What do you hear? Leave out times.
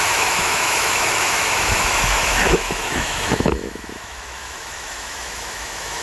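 Steady rushing of a waterfall running full after rain, with wind buffeting the microphone.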